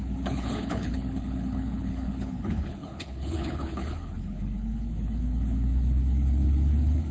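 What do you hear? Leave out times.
Automated side-loader garbage truck working its lifting arm.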